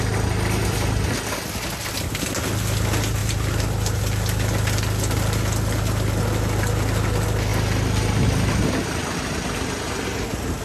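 A small engine running steadily under a constant hiss. Its low hum fades out about eight and a half seconds in while the hiss goes on, and the sound breaks off abruptly for a moment about a second before the end.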